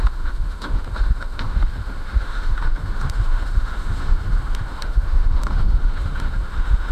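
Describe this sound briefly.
Mountain bike riding fast along a dirt forest trail, heard through a rider-mounted action camera: continuous wind buffeting on the microphone over tyre rolling noise, with occasional clicks and rattles from the bike.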